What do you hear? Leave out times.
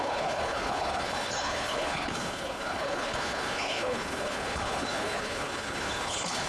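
Indoor volleyball rally in a large echoing sports hall: players' and supporters' voices calling and shouting, with occasional sharp thuds of the ball being struck.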